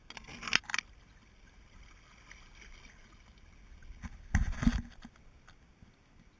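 Water sloshing and splashing around an inflatable river tube drifting downstream. There are a few short splashes or knocks in the first second and a louder splash or thump about five seconds in.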